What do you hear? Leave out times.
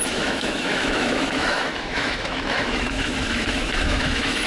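Mountain bike rolling fast down a dirt trail: tyre noise on the loose dirt, with scattered clicks and rattles from the bike and wind on the microphone.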